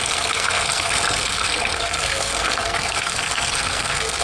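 Tap water pouring steadily into a large metal basin already full of water, with small splashes as hands wash pieces of green papaya in it.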